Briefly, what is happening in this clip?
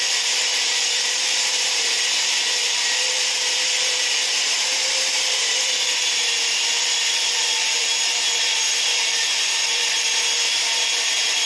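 Two handheld electric polishers running steadily, their pads grinding over a wet marble tabletop: a constant motor whine with a harsh scraping hiss, the pitch wavering slightly as the pads are pressed and moved.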